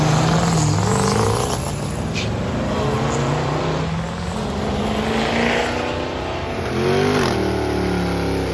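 A car's engine at full throttle on a drag strip launch, its pitch climbing and stepping up through the gears. About six and a half seconds in, a Dodge Challenger's engine revs during a burnout, pitch swinging up and down.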